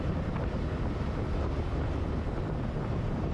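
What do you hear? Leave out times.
Motorcycle engine running on the road with wind noise on the microphone, its note shifting a few times.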